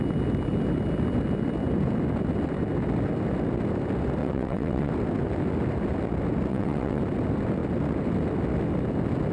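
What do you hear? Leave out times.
Onboard sound of an RC F4 Phantom's 70 mm electric ducted fan, driven by a 2400kv outrunner motor, spooling up to full throttle for takeoff.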